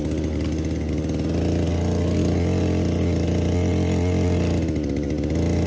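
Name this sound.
two-stroke engine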